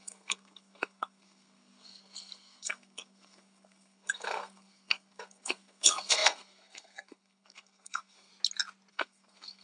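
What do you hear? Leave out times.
A person chewing and biting food close to the microphone: irregular wet clicks, smacks and crisp crunches, with louder bites into a cucumber slice.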